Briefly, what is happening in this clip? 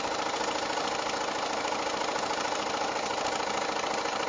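Sewing machine running a straight stitch through a rolled hem foot, a fast, even, steady mechanical chatter.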